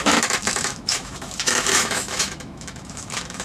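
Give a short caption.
Latex twisting balloon being stretched and squeezed in the hands, rubbing against itself and the fingers in irregular bursts.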